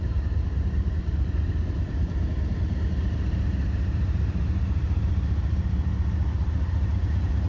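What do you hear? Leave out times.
Diesel-electric locomotives of a Norfolk Southern intermodal freight train passing close by, their engines running with a loud, steady low drone.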